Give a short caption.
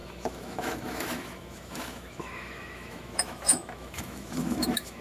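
Steel parts of a disassembled .22 bolt-action rifle handled on a wooden table: scattered clicks and clinks as the bolt body and receiver are picked up and knocked together, with rubbing noise between.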